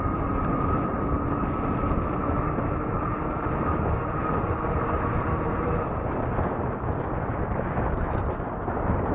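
Wind rumbling and buffeting on the microphone of a camera riding on a fat-tire e-bike on pavement. Under it is a steady high whine from the moving bike that fades out about five and a half seconds in.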